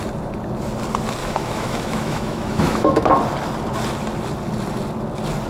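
Black plastic bin bags rustling as gloved hands shift them about in a large wheeled bin, with a quick cluster of sharp knocks a little past halfway. A steady low hum runs underneath.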